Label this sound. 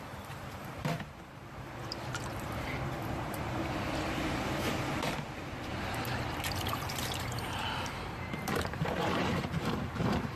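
running water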